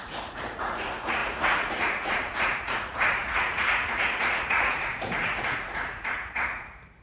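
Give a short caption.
Small audience clapping: a few scattered claps that swell into steady applause.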